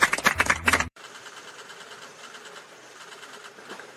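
Several people clapping their hands in a quick, steady rhythm, cut off suddenly about a second in. After that comes fainter, continuous clapping.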